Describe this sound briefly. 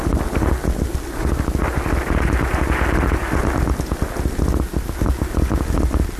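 Bicycle rolling over a street of stone setts, the bike and its handlebar-mounted camera rattling with a rapid, irregular stream of knocks and thuds.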